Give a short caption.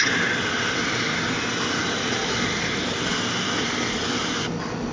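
Ice cubes and a metal spoon clinking against a glass and a metal bowl in a quick run of clinks.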